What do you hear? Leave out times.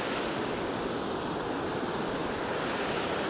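Ocean surf breaking and washing up a sandy beach.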